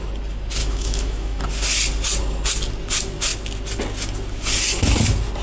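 Salt being sprinkled onto seasoned ground meat in a plastic bowl: a run of soft, irregular hissing rustles, with a dull knock about five seconds in.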